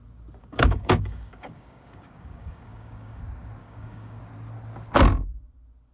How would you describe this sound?
Sound effects > Vehicles
Jeep Door Open-Close
Jeep Wrangler Sahara door is opened and closed.
Automobile, Open, Jeep, Door, Vehicle, Close